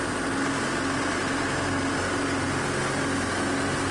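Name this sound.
motorboat engine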